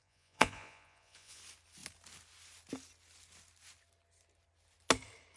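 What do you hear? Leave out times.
Single-bit axe chopping into a log.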